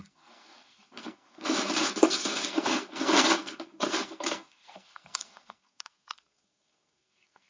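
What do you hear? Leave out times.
Plastic Plarail toy train track pieces being handled.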